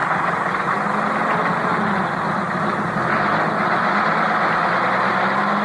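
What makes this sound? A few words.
vehicle engine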